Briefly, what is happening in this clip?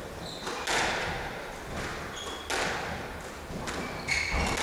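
Squash rally.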